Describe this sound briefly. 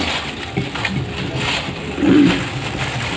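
Eating sounds: fingers mixing rice and cauliflower curry on a plate.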